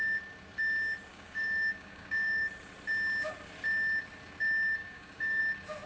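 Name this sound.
reversing alarm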